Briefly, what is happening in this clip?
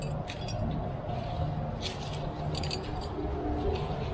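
Metal climbing gear on a trad climber's harness rack (carabiners and protection) clinking and jingling in several short bursts as the climber moves.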